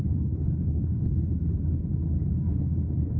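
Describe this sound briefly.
Steady cabin rumble of a Boeing 737-900 climbing after takeoff, heard from a seat over the wing: its CFM56-7B turbofans at climb thrust and the airflow over the fuselage, with faint steady whining tones above the rumble.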